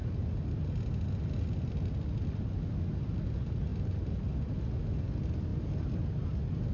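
Cabin noise inside a JR Central L0 series superconducting maglev car cruising at 500 km/h: a steady, loud low rumble that holds unchanged throughout.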